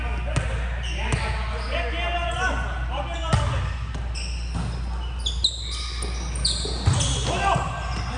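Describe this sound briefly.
Indoor volleyball play: a volleyball slapped by hands and hitting the court floor in sharp knocks at irregular intervals, mixed with players' voices calling out.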